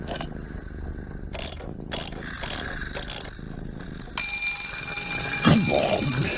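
Twin-bell wind-up alarm clock: a few short clicks and rattles, then about four and a half seconds in its bell starts ringing, loud and continuous.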